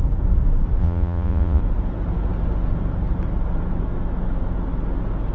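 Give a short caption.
A car driving: steady low engine and road rumble that gradually gets quieter.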